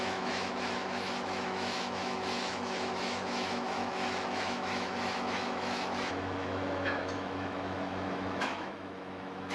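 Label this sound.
sand core rubbing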